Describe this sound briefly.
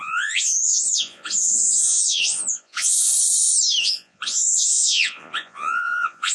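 Baby long-tailed macaque crying in distress: a long, broken series of shrill screams, mixed with short arching whimper calls that come in runs of two or three. These are the cries of an infant upset at its mother leaving.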